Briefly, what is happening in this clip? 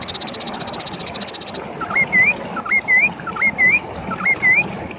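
Kaso-kaso bird calling.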